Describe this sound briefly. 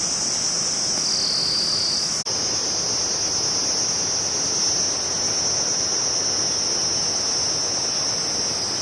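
Insects, likely field crickets, trilling in a steady, continuous high-pitched chorus over a faint outdoor hiss.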